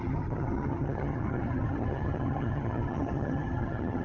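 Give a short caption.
Steady road and engine noise inside a car cabin at highway speed, mostly a low rumble.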